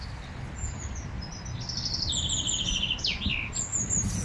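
Songbirds singing in spring trees: high chirps and whistles, with a fast trill of evenly repeated notes about two seconds in, over a low steady rumble.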